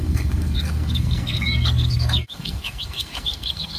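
Small birds chirping in quick, short, high notes, several a second, over a faint low rumble that cuts off about halfway through.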